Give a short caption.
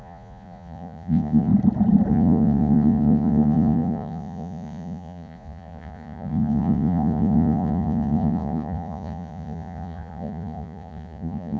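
Scuba regulator exhalations underwater.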